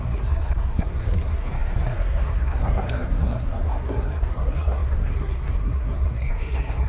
新生公園, Taipei EXPO Park - Walking through the park
Walking through the park, Traffic Sound, Aircraft flying through, Jogging game, Binaural recordings, ( Keep the volume slightly larger opening )Zoom H4n+ Soundman OKM II